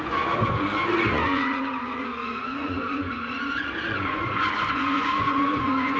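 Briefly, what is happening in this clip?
BMW M2 spinning donuts: its rear tyres skid and squeal on the tarmac without a break while the turbocharged straight-six holds high revs.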